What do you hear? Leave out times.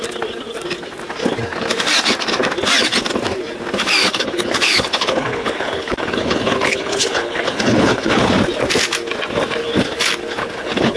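Workshop assembly noises: irregular clicks, knocks and clatter of plywood panels and hardware being handled, with short runs of a cordless drill driving screws, over a steady faint hum.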